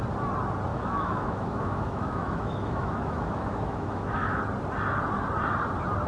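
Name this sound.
bird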